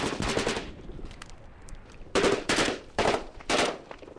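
Automatic rifle fire in rapid bursts: one long burst near the start, then four short bursts in quick succession from about halfway through.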